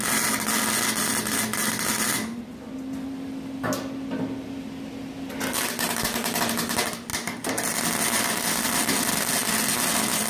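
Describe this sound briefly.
Electric arc torch cutting through a steel bathtub wall.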